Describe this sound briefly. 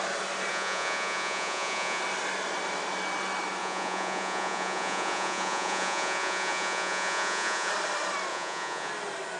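Corded electric leaf blower running steadily with a motor whine over a rush of air.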